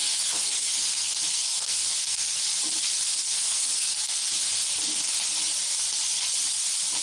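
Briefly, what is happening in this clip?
Coconut pieces and cumin frying in oil in a frying pan, stirred with a wooden spatula in separate scraping strokes.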